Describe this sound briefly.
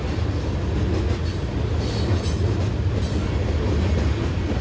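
Loaded covered hopper cars of a grain train rolling past close by, coasting downgrade: a loud, steady rumble of steel wheels on rail with clickety-clack over the joints. Short high-pitched wheel squeals come and go throughout.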